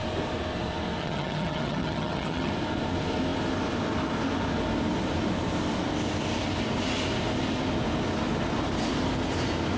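2012 SMW traction elevator car travelling in its shaft: a steady running rumble, with a thin steady tone that sets in right at the start of the ride.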